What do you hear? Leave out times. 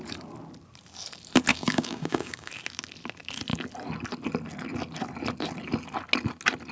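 Close-miked chewing of kielbasa sausage and fried rice.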